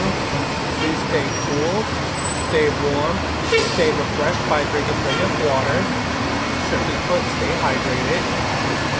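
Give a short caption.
New Flyer DE60LFR diesel-electric hybrid articulated city bus running steadily at a stop.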